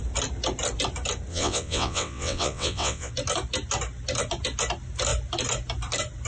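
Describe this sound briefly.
Several weight-driven Black Forest cuckoo clocks ticking together, their pendulum escapements beating out of step in a faint, dense patter of ticks.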